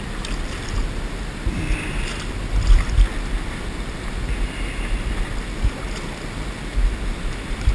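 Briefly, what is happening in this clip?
River water sloshing and lapping close to the microphone as it moves through a shallow stream.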